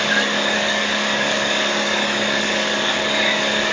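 Outrigger boat's engine running steadily while underway: a constant drone with a steady hum.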